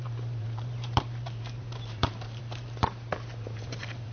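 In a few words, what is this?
basketball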